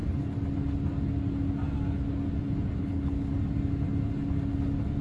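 Cabin noise of a Boeing 787-8 climbing out after takeoff: the steady rumble of its Rolls-Royce Trent 1000 engines and rushing air, with a constant hum running through it.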